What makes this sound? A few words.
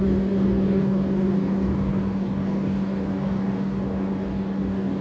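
machinery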